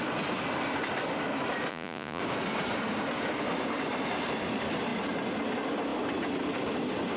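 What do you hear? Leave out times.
Loaded flatcars of a CSX freight train rolling steadily past: a continuous rumble and rattle of wheels on rail, with regular clicks as the wheels cross rail joints.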